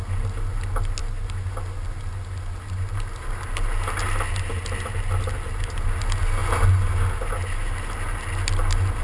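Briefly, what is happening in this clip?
A BMW 335d driving on packed snow, heard from a camera mounted on its flank. Wind buffets the microphone as a heavy, steady low rumble over the car's tyre and road noise.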